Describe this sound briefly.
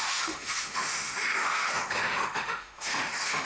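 A pug eating from a small food bowl on a tile floor, the bowl rattling and scraping against the tiles as the dog noses it along, in a dense run of clicks and clatters with two brief lulls.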